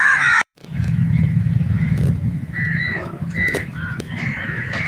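Crows cawing, many at once until a sudden cut about half a second in. After the cut come scattered single caws over a low steady rumble.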